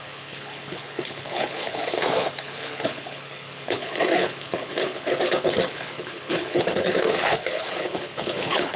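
A knife slicing through the packing tape on a cardboard box: irregular scraping and crackling strokes of blade, tape and cardboard, starting about a second in and getting busier later.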